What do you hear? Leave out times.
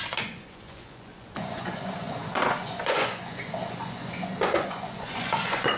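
Dishes and metal utensils clinking and clattering in irregular knocks and scrapes.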